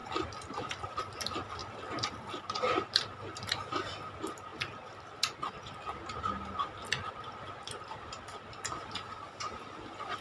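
Irregular small wet clicks and smacks of people chewing and eating rice and chicken curry by hand, over a faint steady high-pitched whine.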